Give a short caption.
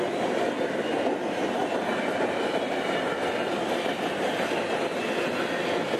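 A double-stack container freight train rolling past with a steady rumble.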